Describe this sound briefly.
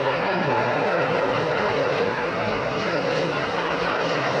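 Four-engined Airbus A340-300 jet airliner on landing approach, its CFM56 turbofans giving a steady whining jet sound.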